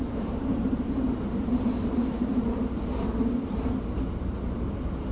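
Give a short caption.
Tokyo Metro Marunouchi Line 2000 series subway train running.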